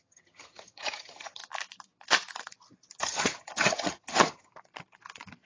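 Foil wrapper of a Panini Court Kings basketball card pack crinkling in the hands as it is opened: a rapid string of crackles and rustles, loudest about two to four and a half seconds in.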